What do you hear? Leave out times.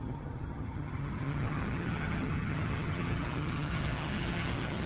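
Diesel engine of a Mack tractor-trailer passing close.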